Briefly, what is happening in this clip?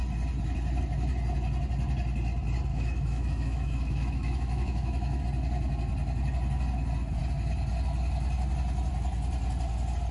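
1964 Ford F100's swapped 6.0 L L96 LS V8 idling steadily.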